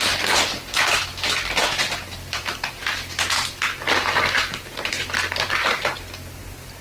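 Red silicone spatula stirring and mashing a moist cauliflower and minced chicken mixture in a bowl: a run of quick, irregular scraping strokes that stops about six seconds in.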